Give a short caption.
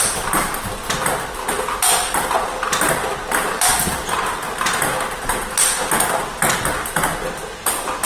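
Table tennis rally against a ball robot: sharp plastic clicks of celluloid balls bouncing on the table and being struck by a racket with Nittaku Kyohyo Pro 3 Turbo Blue rubber, hitting backspin balls fed by the machine.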